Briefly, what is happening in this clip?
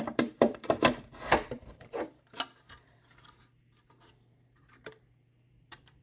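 Fingerboard ramp pieces handled on a tabletop: clusters of knocks, clicks and scrapes as they are set down and slid into place, with quiet pauses between. A faint low hum runs underneath.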